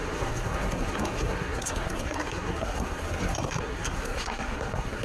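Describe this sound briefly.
Screwdriver backing screws out of a metal RV door handle: faint, irregular small clicks and ticks of the tool and screws.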